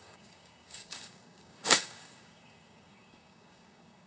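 A five iron struck in a short punch shot: one sharp, loud crack as the clubface meets the ball, just before the two-second mark.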